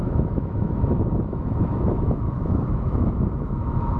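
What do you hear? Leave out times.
Airbus A320 airliner on final approach with its landing gear down, jet engines running steadily.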